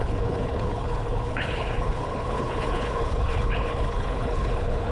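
Motorcycle riding along, its engine running as a steady drone under a low wind rumble on the microphone, with two brief high chirps about one and a half and three and a half seconds in.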